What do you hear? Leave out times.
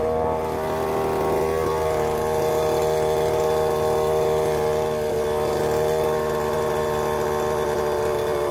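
Two-stroke chainsaw running at high revs, its revs dropping and rising a few times.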